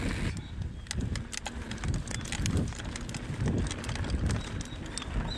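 Mountain bike riding over a bumpy dirt trail: wind rumbling on the microphone and many irregular sharp clicks and rattles from the bike as it bounces over the rough ground.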